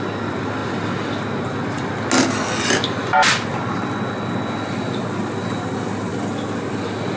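Kitchen utensils at a crepe griddle clanking twice, about two and a half and three and a half seconds in, the second louder and briefly ringing, over a steady background hum.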